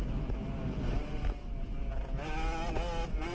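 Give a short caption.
Jawa 50 racing moped's small two-stroke engine revving hard under load.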